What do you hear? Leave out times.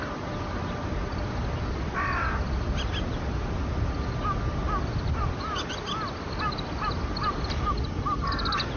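Oriental greenfinch calling.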